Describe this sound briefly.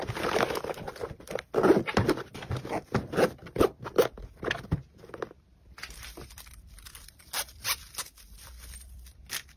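Makeup items being packed by hand into a fabric-lined cosmetic bag: a quick run of sharp clicks and taps of plastic cases knocking together, mixed with crinkly rustling of packaging and fabric.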